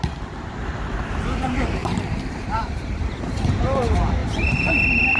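A referee's whistle blown in one steady, high blast lasting a bit over a second near the end: the signal to serve. Earlier there are two sharp knocks, a volleyball bounced on the hard court by the server, with distant voices around.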